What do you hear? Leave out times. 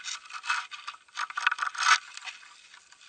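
Irregular scraping and rattling picked up underwater by a Spydro fishing camera as it is jostled and dragged about by a hooked sturgeon, coming in bursts.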